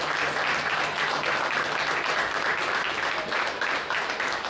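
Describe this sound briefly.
A crowd applauding.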